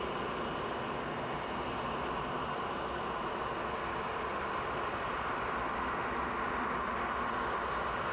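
Boeing 737-800's CFM56-7B turbofan engines running at taxi power as the jet turns onto the runway: a steady jet noise with a whine in it, growing a little louder toward the end.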